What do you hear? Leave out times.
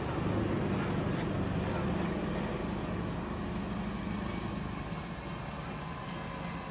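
Scania R580 truck's V8 diesel engine running steadily under way, with road noise.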